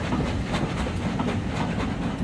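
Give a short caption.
Steam locomotive pulling away under steam: loud exhaust chuffs with hissing steam, the beats coming closer together as it gathers speed until they merge into a steady rush.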